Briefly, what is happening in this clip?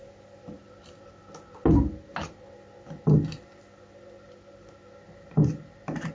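Screwdriver prying at the metal gear-housing cover of an old hand-cranked breast drill, giving about six sharp metal clicks and knocks as the cover is worked loose.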